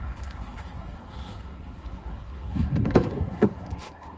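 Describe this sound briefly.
Car door being handled and opened.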